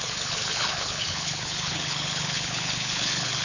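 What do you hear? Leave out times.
A steady, low engine-like drone under an even hiss, slowly getting louder.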